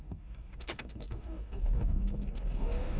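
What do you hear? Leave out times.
A car engine starting: a few clicks.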